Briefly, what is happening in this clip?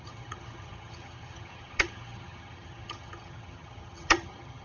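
Flat-blade screwdriver working a small hose clamp on a motorcycle's rubber oil line.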